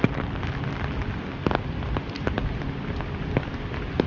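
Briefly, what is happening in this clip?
Rain drumming on an umbrella held overhead: a steady dense hiss of drops with many small ticks and an occasional louder single drop hitting the canopy.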